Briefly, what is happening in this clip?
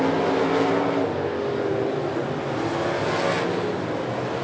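Several dirt-track race cars' engines running hard around the oval, their pitches sliding up and down as they lap.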